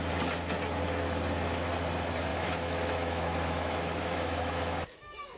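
Steady machine noise with a strong low hum, like an engine running, that cuts off suddenly about four and a half seconds in. Faint voices follow.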